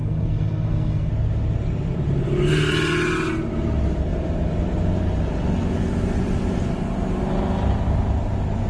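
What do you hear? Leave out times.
Car engine and road noise heard from inside a car cabin at highway speed. The engine drone is steady and shifts in pitch several times.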